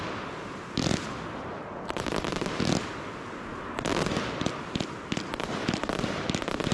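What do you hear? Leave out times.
Pyroworx Ku De Gras 262-shot, 25 mm compound firework cake firing: shots launching and bursting in rapid succession, with many sharp bangs.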